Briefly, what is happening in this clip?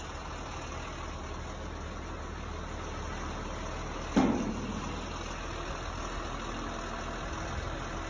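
A 1998 GMC 7500 dump truck's engine idles steadily while its hydraulic dump bed is raised and lowered.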